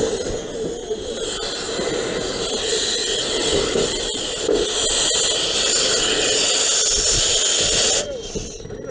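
A steady hiss that builds over several seconds and then cuts off suddenly about eight seconds in, with a single sharp knock about halfway through.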